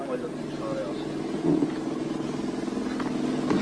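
A vehicle engine running steadily, a low even hum that grows slightly louder, with faint voices in the first second.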